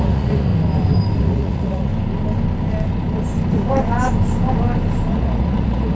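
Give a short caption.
Inside a 2014 Mercedes-Benz Citaro C2K city bus on the move.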